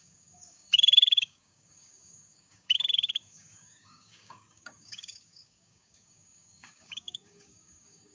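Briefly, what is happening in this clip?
Female canary calling.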